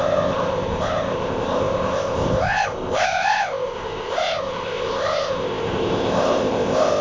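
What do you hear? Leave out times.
Brushless motors and propellers of a 230-size FPV racing quadcopter, picked up by its onboard camera. A buzzing whine rises and falls in pitch with the throttle throughout.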